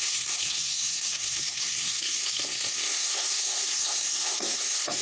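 Sliced onions and ginger-garlic sizzling steadily in hot oil in a wok while a wooden spatula stirs them. The spatula knocks against the pan a couple of times near the end.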